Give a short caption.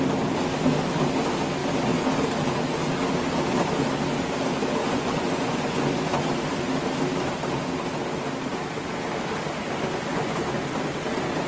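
Heavy rain falling steadily during a thunderstorm, with a long roll of thunder rumbling and slowly fading away.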